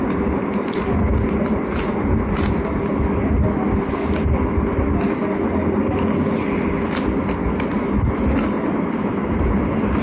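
Stickerless plastic 3x3 Rubik's cube being turned by hand, its layers clicking in quick, irregular clicks as an algorithm is run.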